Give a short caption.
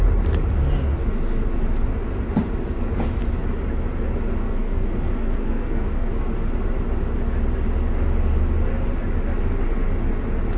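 Bus cabin noise while under way: a steady low engine and road rumble, with a few light clicks and rattles.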